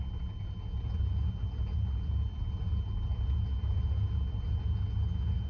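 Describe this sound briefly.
The 1996 GMC K3500's 6.5L V8 diesel engine is started.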